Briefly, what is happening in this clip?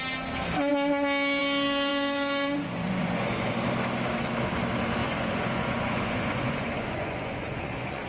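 Three loud single-note truck air horn blasts.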